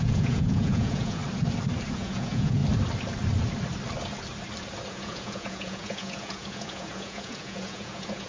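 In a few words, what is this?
thunderstorm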